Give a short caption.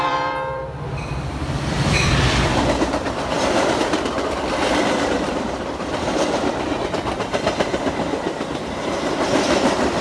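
A commuter passenger train sounds two short horn blasts.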